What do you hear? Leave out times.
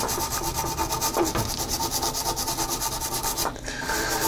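Toothbrush bristles scrubbing alcohol-wet corrosion off the solder side of a Macintosh Plus logic board, in quick back-and-forth strokes.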